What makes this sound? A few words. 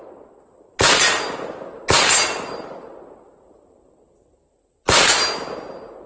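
rifle gunshot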